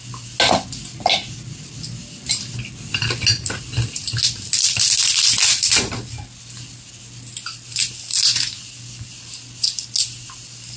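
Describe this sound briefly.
Cooked Dungeness crab shell being cracked and pulled apart by hand.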